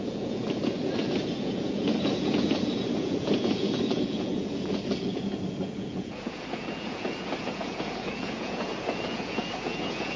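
Ffestiniog Railway narrow-gauge steam train running, with the clatter of carriages over the rail joints. About six and a half seconds in, the sound changes to the locomotive heard from the footplate, with a short rising squeak that repeats about twice a second and slowly quickens.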